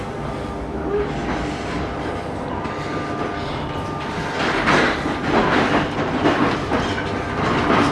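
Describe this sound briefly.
Ganz-MÁVAG diesel multiple unit running, heard inside the passenger car: a steady engine and running-gear drone with several held tones.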